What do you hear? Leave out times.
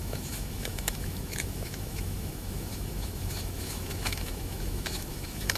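Calico cat crunching dry kibble, with irregular crisp crunches as it chews, over a steady low rumble.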